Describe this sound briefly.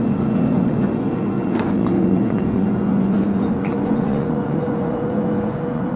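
A bus's engine running as the bus drives along, heard from inside the passenger cabin. The engine note shifts up and down in pitch several times.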